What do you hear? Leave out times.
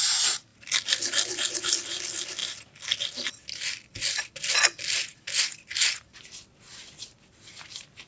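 Paper shop towel rubbing and crinkling as greasy bicycle bottom bracket and headset bearing parts are wiped clean.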